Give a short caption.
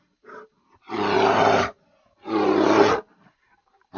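Grizzly bear growling and roaring: first a run of short, soft grunts with one louder growl.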